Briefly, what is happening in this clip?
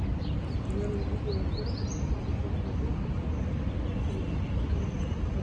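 Wind rumbling steadily on the microphone, with small birds chirping now and then in short, high, rising calls.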